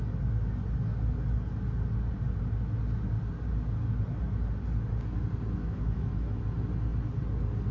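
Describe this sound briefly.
Steady low mechanical rumble with a constant hum, as from a motor running nearby, unchanging throughout.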